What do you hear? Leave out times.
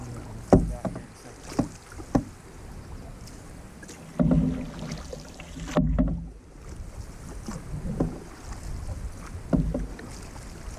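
Canoe paddle strokes: the blade pulling through lake water with splashes and drips, and water washing along the hull, in an uneven rhythm with a few louder thumps.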